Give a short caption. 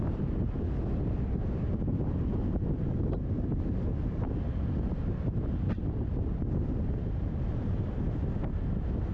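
Steady wind rush on the microphone of a motorcycle moving at speed, with the bike's running and road noise beneath it.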